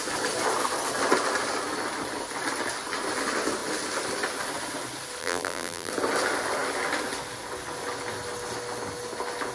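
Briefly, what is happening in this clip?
Bissell PowerForce upright vacuum cleaner running steadily while being pushed through a pile of mixed debris on carpet. Its noise surges louder and softer with each stroke.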